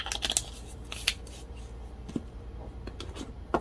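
Plastic glitter jars and their screw-on lids being handled: quick clicks and rustles in the first second and a half, a light tap past the middle and a sharper knock near the end, over a steady low hum.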